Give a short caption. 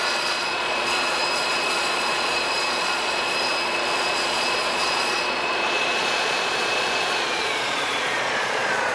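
Jobsite table saw running at full speed with a steady whine, its blade rasping irregularly against a wooden dowel turned by hand in a jig over the blade, shaving it down to size.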